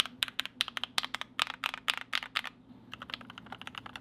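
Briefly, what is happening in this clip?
Fast typing on a GMMK Pro mechanical keyboard with lubed Durock L7 linear switches and GPBT keycaps.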